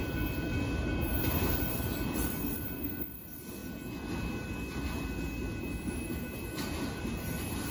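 Union Pacific freight train of autorack car carriers rolling past a grade crossing: a steady rumble of wheels on the rails, with a few thin, steady high-pitched tones over it. The sound dips briefly about three seconds in.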